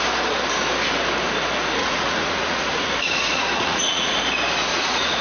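Badminton doubles rally: a few sharp racket-on-shuttlecock hits spaced irregularly, with short high shoe squeaks on the court floor about three seconds in, over a steady hall echo.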